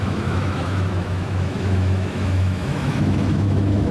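Car engine running at low speed as a car rolls past, a steady low hum. A second, deeper engine comes in louder about three seconds in.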